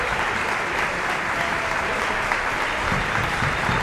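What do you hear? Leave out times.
Audience applauding steadily.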